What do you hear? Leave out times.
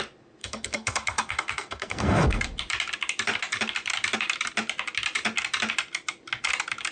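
Steady typing on a GK61 60% mechanical keyboard with stock, unlubed Gateron optical yellow linear switches: rapid key clicks and bottom-outs, broken by a few short pauses.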